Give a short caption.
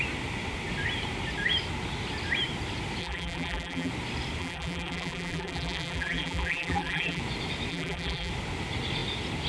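Birds calling: short rising chirps and brief bursts of chatter, scattered irregularly throughout over a steady low background noise.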